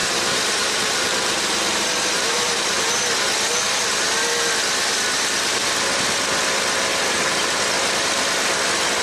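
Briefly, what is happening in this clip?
1994 Camaro's 3.4 L V6 running at a steady idle just after starting, its serpentine belt turning on a new tensioner. A slight grind and a faint wavering whine come from the belt drive, which the owner thinks will mean replacing the water pump.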